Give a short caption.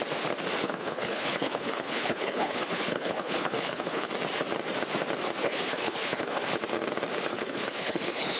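Daytime fireworks barrage: a dense, continuous rattle of rapid crackles and bangs.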